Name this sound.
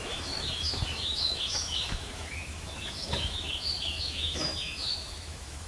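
bird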